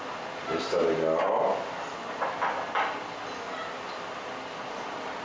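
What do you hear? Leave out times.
Crockery clinking and knocking on a countertop while eggs are broken into a ceramic cup and tipped into a plastic mixing bowl.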